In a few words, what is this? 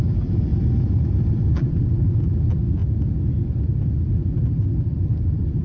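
airliner takeoff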